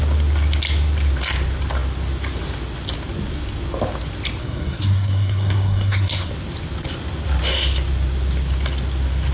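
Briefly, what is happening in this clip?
Close-miked chewing and biting of soft shellfish (scallops and mussels in a thick sauce), with many scattered sharp, wet clicks and occasional crunches.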